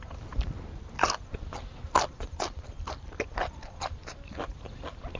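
Close-up crunchy chewing of crisp raw vegetables, sharp crunches coming about three times a second from about half a second in.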